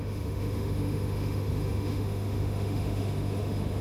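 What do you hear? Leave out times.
K40 CO2 laser cutter running while it cuts foam.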